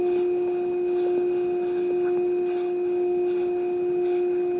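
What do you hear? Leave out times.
A steady, unchanging hum-like tone with a few faint ticks now and then.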